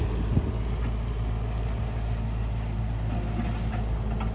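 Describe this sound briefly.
Takeuchi TB325R mini excavator's diesel engine running steadily under hydraulic load as it digs.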